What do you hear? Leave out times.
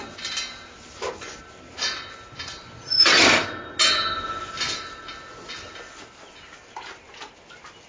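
Knocks and clanks of a pail and the pen's metal gate.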